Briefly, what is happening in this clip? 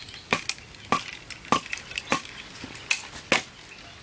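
Repeated chopping strokes, a blade biting into wood.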